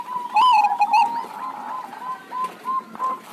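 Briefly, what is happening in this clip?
Zebra doves (perkutut) cooing.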